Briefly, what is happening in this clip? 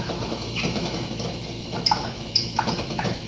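Pot of water with eggs in it, heating or boiling.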